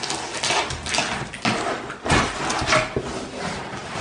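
Large cardboard shipping carton being opened by hand: flaps pulled up and cardboard scraping and knocking in a string of sharp strokes, the loudest a little past halfway.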